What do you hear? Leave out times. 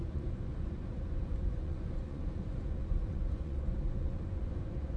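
A car driving at steady speed, heard from inside the cabin: a constant low rumble of tyres and engine with a faint steady drone, and a few faint ticks.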